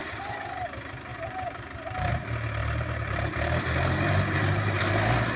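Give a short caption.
Mahindra tractor's diesel engine working a rotavator through dry soil.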